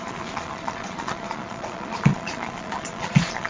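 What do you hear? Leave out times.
Two Welsh corgis eating soft soy pulp from a plate and a bowl: irregular licking, smacking and chewing, with sharp clicks now and then.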